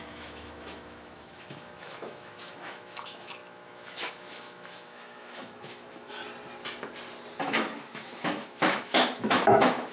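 Mahogany table leaves handled on a wooden workbench while oxalic acid is wiped on: soft rubbing and scattered light taps, then a run of louder wooden knocks and clatter in the last few seconds as a leaf is lifted and turned. A faint steady hum lies underneath.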